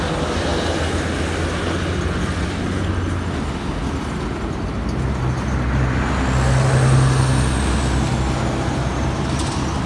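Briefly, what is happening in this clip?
Road traffic from cars and trucks on the adjacent road: steady engine and tyre noise.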